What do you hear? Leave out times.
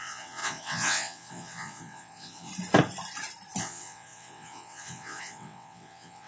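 Food sizzling in a hot wok while a spatula turns it, scraping and knocking against the pan.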